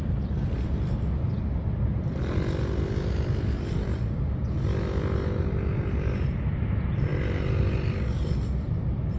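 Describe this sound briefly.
Wind rumbling on the microphone at a harbour, with a steady low rumble.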